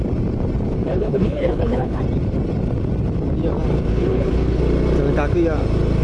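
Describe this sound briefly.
Motorcycle engine running steadily while riding along a dirt track, at an even, loud level throughout, with faint voices now and then.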